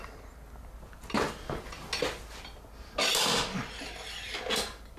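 Irregular metal clanks and knocks, about six of them, as a bearing puller is worked against a stuck bearing in a Jeep NSG370 six-speed transmission's rear housing. The loudest knock comes about three seconds in.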